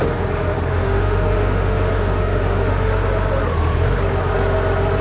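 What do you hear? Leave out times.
Caterpillar forklift engine running steadily.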